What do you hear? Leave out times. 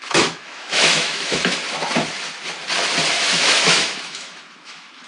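A black plastic trash bag rustling and crinkling as someone rummages through it.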